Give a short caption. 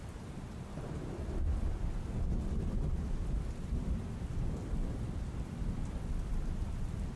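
Heavy rain falling steadily through a thunderstorm.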